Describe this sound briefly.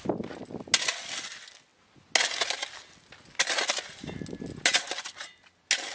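Shovel scraping and scooping into rocky, gravelly dirt, stones clinking and rattling off the blade, in a series of separate, irregular strokes.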